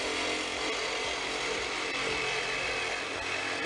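Reciprocating saw (sawzall) running at steady speed, its blade cutting through the thin sheet-metal housing of a duct booster fan, a dense, even buzz that stops near the end.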